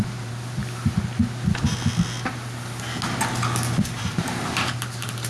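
Irregular light clicks and soft knocks of small desk noises, over a steady low hum.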